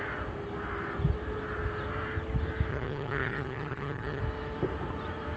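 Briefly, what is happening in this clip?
Crows cawing several times over a steady, slightly wavering hum from a tiny quadcopter's 6 mm motors in flight.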